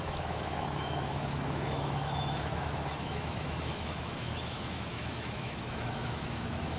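Steady low hum of distant road traffic.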